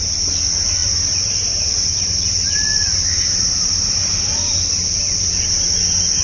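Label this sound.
insects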